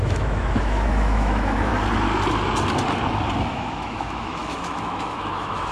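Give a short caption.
A car driving past on the street.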